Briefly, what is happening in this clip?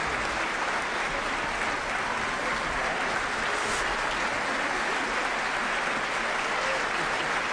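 Concert-hall audience applauding steadily.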